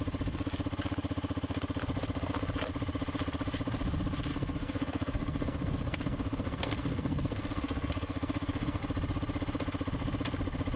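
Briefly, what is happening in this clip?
ATV engine idling steadily while the four-wheeler sits stuck in a slushy creek.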